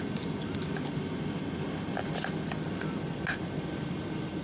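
Hand screwdriver driving a wood screw into a board, faint, with a few light clicks and a sharper click about three and a half seconds in.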